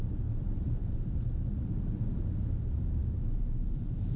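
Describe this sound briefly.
Steady low rumble of a Porsche Cayenne driving along a country lane, engine and tyre noise heard from inside the cabin.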